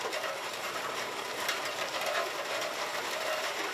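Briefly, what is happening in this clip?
Aultman-Taylor steam traction engine moving slowly over gravel: a steady clatter and clanking of its gears and running gear, with the iron wheels crunching on the gravel.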